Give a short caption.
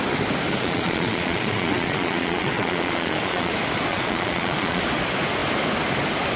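Waterfall.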